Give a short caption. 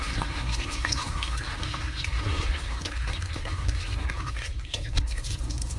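Water pouring and trickling from the open block drain holes of a 4.3 MerCruiser V6 engine as the block is drained for winterizing.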